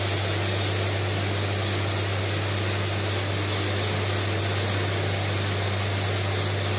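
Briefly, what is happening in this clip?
Truck-mounted borewell drilling rig running: a steady low drone from its engine and air compressor under a dense rushing noise as compressed air blows rock dust up out of the bore.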